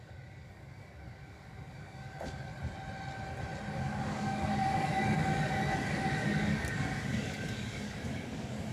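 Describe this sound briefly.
Siemens Vectron electric locomotive hauling a passenger train past.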